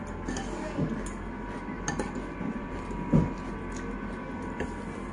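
Fork and spoon clinking and scraping lightly against a ceramic bowl of noodles: a few scattered sharp clinks, over a faint steady hum.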